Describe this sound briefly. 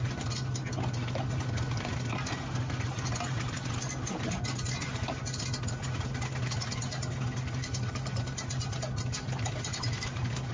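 Butter-and-flour roux being stirred in a stainless-steel saucepan.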